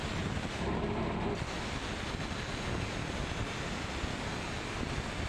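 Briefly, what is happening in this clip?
A steel chaff-cutter blade being ground on a motor-driven grinding wheel, a loud, steady grinding hiss.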